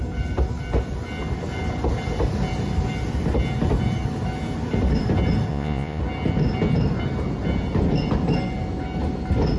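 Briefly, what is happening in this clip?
Hiroden 3950-series 'Green Liner' articulated tram passing close by.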